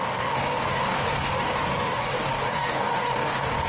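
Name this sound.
diesel truck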